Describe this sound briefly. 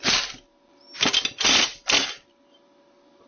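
Steel finger-brake die parts being handled, turned over and set down on a steel welding table: a series of irregular metal clanks and scrapes, about six of them.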